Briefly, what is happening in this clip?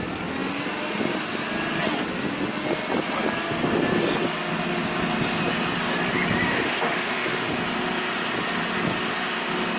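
Komatsu forklift's engine running steadily at idle, with a few light knocks.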